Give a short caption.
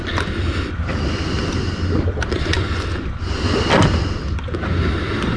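Small metal clicks and knocks as pliers work a wire stinger rig's treble hooks out of a barracuda's mouth.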